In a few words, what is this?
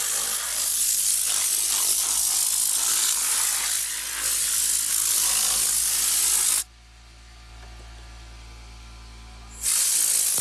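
air cleaning gun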